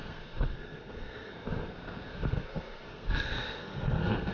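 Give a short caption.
Wind rushing over the microphone with water churning and splashing as a stand-up paddleboard rides whitewater in to the beach.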